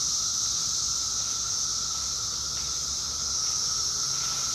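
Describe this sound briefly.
Dense chorus of Brood X periodical cicadas: a steady high hiss with a lower, thinner steady whine beneath it, calls of more than one kind layered together.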